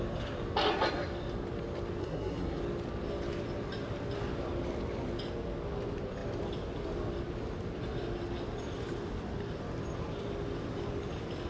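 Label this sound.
vehicle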